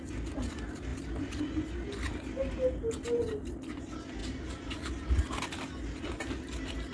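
Small crackles, scrapes and soft crunches from a chunk of refrozen freezer frost being picked up and handled, over a steady low background hum.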